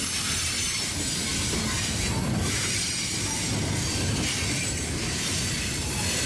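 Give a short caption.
Freight cars rolling steadily past on a curve: a loud, continuous rumble of steel wheels on rail with clickety-clack, and high-pitched wheel squeal that comes and goes several times as the wheels grind round the bend.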